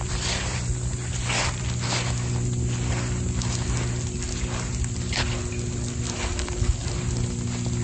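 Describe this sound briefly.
Outdoor ambience with a steady low hum and scattered soft, irregular rustles and clicks.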